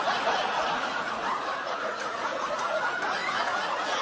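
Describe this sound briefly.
Comedy club audience laughing steadily.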